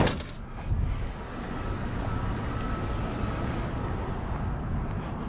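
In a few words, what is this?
vehicle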